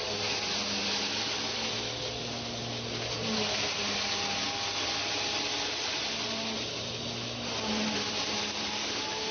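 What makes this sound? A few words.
vacuum cleaner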